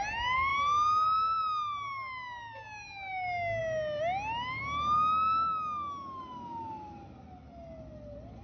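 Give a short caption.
Fire truck siren wailing.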